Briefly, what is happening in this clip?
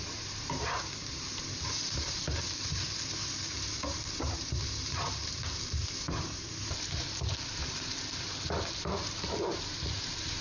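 Diced onion and green pepper sizzling in a frying pan, a steady hiss throughout.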